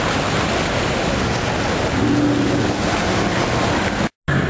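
Wind buffeting the handheld camera's microphone over steady city street noise, with a brief low hum about two seconds in. The sound cuts out abruptly for a moment near the end.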